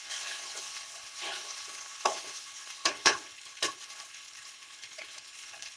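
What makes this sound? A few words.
frying rice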